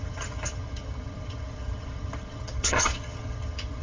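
A few small clicks and taps of wire and metal fittings being worked on, two faint ones near the start and a sharper clack about three seconds in, over a low steady hum.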